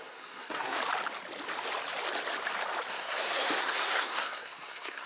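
Shallow river water splashing around a wading angler's legs. About half a second in it turns suddenly louder and closer, with irregular splashes as a trout is drawn into a landing net at the surface.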